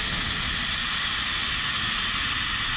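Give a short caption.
Steam locomotive venting steam in a loud, steady hiss from its open cylinder cocks.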